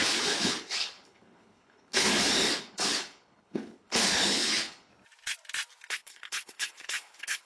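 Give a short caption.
Half-inch cordless impact wrench hammering the bolts of a UTV wheel's beadlock ring loose.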